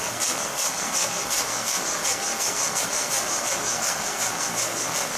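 Breath of fire yogic breathing: rapid, forceful puffs of breath in and out of the nose only, driven by pumping the navel, in an even rhythm of about three puffs a second.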